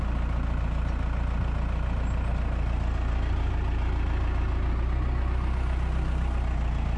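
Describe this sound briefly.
Case 580 Super L backhoe's diesel engine running steadily at idle while its freshly refilled transmission is worked in gear to warm up.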